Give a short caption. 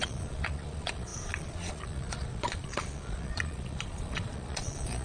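Eating sounds: a scattering of small, sharp clicks and smacks as cooked field snails are picked from their shells with thin sticks and eaten.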